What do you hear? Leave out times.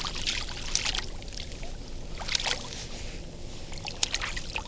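A hooked speckled trout splashing at the water's surface as it is reeled in, a scattered series of short splashes over a steady low wash of water.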